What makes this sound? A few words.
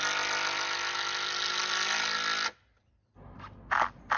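power drill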